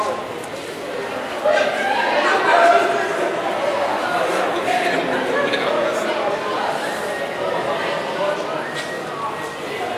L'Aquila, Cantoni Portici - 2017-06-08 10-Portici Quattro Cantoni
Ripresa in nottura
L'Aquila AQ, Italy, 8 June 2017, 23:50